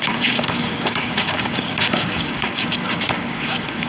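Basketball being dribbled on a concrete court: a run of sharp, irregularly spaced bounces that stops after about three seconds.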